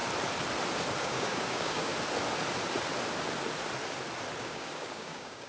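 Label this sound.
water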